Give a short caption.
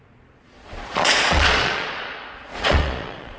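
A karateka's bare feet striking and stamping on a wooden dojo floor while performing a kata, with the gi snapping.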